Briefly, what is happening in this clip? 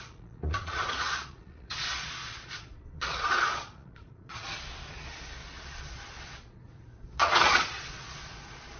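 Hand trowel scraping and smoothing wet concrete: an irregular series of short swishing scrapes.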